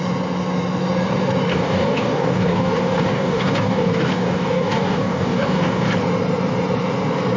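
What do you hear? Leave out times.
Hyundai crawler excavator's diesel engine running steadily with a constant hum, while its bucket scrapes and knocks against rocky soil.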